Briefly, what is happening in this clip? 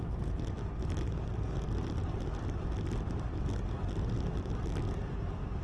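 Wind buffeting an action camera's microphone, with tyre and road rumble from a moving bicycle, growing louder as the speed rises, with light scattered rattles and ticks.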